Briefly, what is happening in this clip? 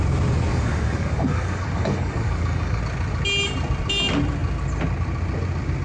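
Diesel engine running amid road traffic.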